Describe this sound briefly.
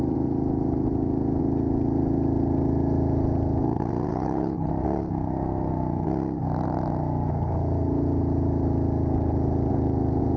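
Motorcycle engines running at cruising speed in a group ride, heard from among the bikes with steady road and wind noise.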